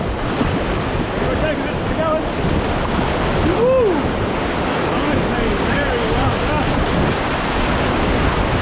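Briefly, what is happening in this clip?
Whitewater rapids rushing and splashing around a canoe, with wind buffeting the microphone.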